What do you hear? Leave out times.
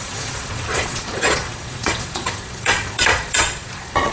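Metal spatula stirring and scraping ground beef around a pan, mixing in salt just added.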